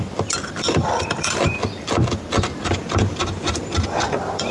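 Kitchen knife chopping wood sorrel on a cutting board: a quick, uneven run of blade knocks, about three a second, two of them louder about a second and one and a half seconds in.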